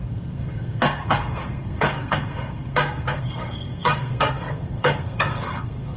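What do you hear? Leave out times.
Metal utensils clanking on a large tawa griddle.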